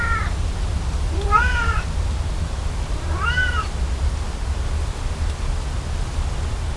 Three Pines Rd., Bear Lake, MI, USA - Tap Water, Gonzaga & the Lake (WLD2015)
Distant motor boats and jetskis heard through the window screen, as Gonzaga, the tuxedo cat, demands the bathtub's faucet be turned on for a drink. Stereo mic (Audio-Technica, AT-822), recorded via Sony MD (MZ-NF810).